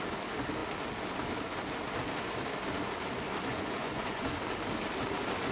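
Heavy rain falling on a car, heard from inside the cabin as a steady, even hiss, with a single short click at the very start.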